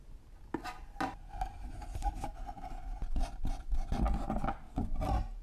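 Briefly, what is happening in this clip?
Hand tools scraping and rubbing on old machine parts in irregular strokes, with light clicks and clinks and a longer squeaky stroke in the later part.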